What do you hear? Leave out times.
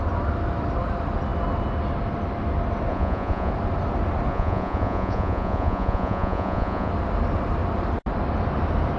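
Steady shipyard and harbour background noise with a constant mid-pitched machinery hum.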